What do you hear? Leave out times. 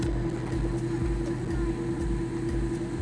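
Cabin noise inside a Boeing 787-8 rolling on the ground after landing: the steady hum of the idling engines and cabin air systems.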